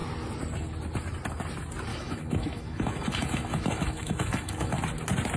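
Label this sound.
horse hooves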